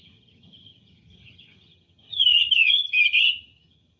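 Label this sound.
oriental magpie-robin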